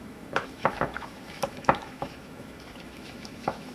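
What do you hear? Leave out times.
Sliced beef being mixed into a bulgogi marinade in a glass measuring cup with a spatula and a gloved hand.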